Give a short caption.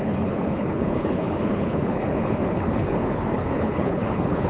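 High-intensity gas torch burning steadily against a block, a continuous even rushing flame noise that does not change.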